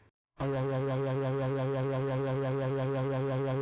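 The short tail of a car driving up. About half a second in, an extremely loud, distorted, sustained tone starts, several steady pitches at once with a fast, even pulsing.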